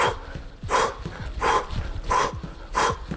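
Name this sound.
breathing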